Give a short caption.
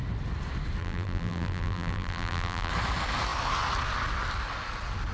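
Wind buffeting the microphone over a heavy low rumble.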